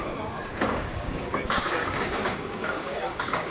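Candlepin bowling alley sounds: a few sharp knocks of the small wooden balls and pins over a low clatter of the lanes and the ball return.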